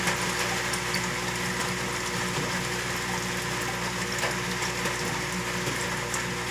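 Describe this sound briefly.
Saltwater aquarium's pump and water circulation running steadily: a constant hum with an even wash of moving water and scattered faint ticks.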